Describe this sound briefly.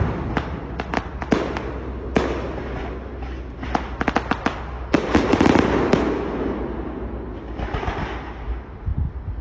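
Professional fireworks display.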